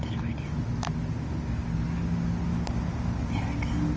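Two sharp clicks, about a second in and again just before three seconds in, over a low steady hum, with faint whisper-like breathing.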